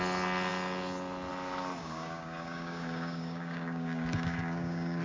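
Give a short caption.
Propeller airplane's engine droning steadily in flight.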